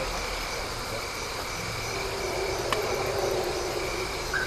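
Night insects, crickets, trilling in steady on-and-off pulses over a low background rumble, with a single click about two and a half seconds in.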